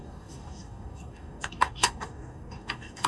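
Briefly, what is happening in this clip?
Light clicks and taps from a USB battery bank and its charging cable being handled while the bank is swapped.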